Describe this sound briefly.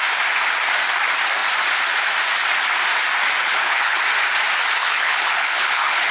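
A large congregation applauding in a big stone church, a dense steady clapping.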